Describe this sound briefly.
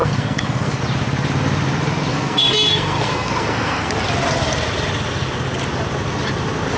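Street background of vehicles running and people talking.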